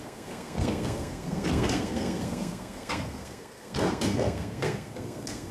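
Quad roller skate wheels rolling across a hardwood floor, a steady rumble that swells and fades with each push, with sharp knocks as the skates strike the floor about half a second in and twice more in the second half.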